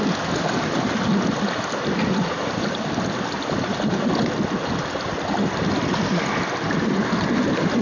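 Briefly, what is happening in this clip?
Water rushing and lapping along the hull of a moving boat: a steady noisy wash.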